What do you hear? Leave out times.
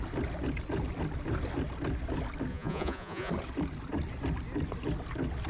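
Small kayak on the sea: water sloshing against the hull in a quick, even rhythm, with wind rumbling on the microphone.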